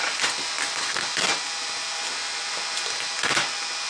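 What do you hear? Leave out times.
Plastic squeegee scraping and squeaking over 3M Air Cast vinyl wrap film as it is pressed down onto a plastic ATV fender: a string of short, sharp strokes.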